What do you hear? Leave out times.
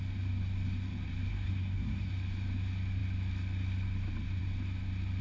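Outboard motor of a small open fishing boat running steadily under way, a constant low drone that never changes.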